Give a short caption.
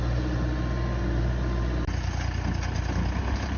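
Diesel engines of construction machines running. First a JCB backhoe loader works with clanks and knocks as its bucket moves through debris.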